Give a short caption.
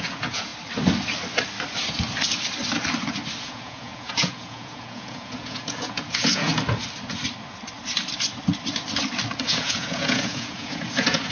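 Kitten and ferrets scrabbling and tussling in and around a cardboard box on a wooden floor.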